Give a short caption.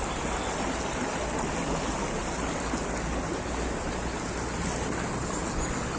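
Shallow brook running over a stony bed: a steady, even rush of flowing water.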